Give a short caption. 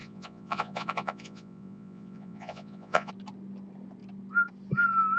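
Typing on a computer keyboard: runs of quick key clicks with short pauses between them.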